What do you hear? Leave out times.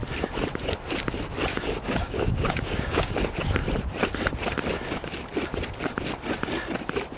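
Bow drill being worked at speed: a wooden spindle, spun back and forth by a cord bow, grinding into a birch chaga (tinder fungus) hearth to build up a coal by friction. The strokes come as a steady, even run of rasping scrapes.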